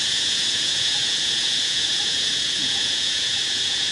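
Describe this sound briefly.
Steady, high-pitched drone of a forest insect chorus, held on one pitch without a break.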